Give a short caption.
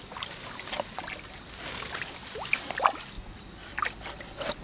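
Water splashing and trickling in irregular bursts.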